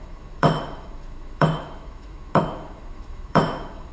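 Glass cup lid tapped on a desk four times, about once a second, each a sharp knock with a short glassy ring.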